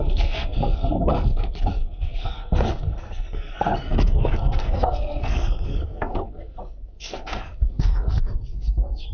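Large sheets of drawing paper rustling and scraping as they are leafed through and lifted, in a dense run of irregular crackles and handling knocks.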